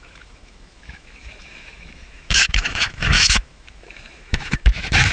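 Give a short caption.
Paddle strokes splashing water close to the bow of an inflatable kayak.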